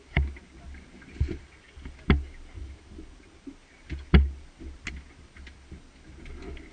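Small boat rocking on the water: a steady low rumble of wind and water with irregular thumps of waves knocking against the hull, four plain ones, the loudest about four seconds in.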